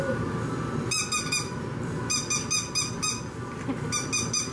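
Squeaky dog toy squeezed again and again in three quick runs of short, high squeaks.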